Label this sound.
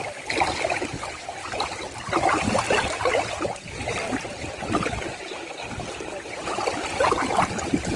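water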